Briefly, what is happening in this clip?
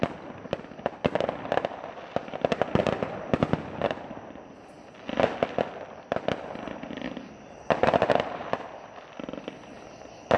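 Fireworks display: aerial shells bursting in quick succession, dense booms and crackling throughout.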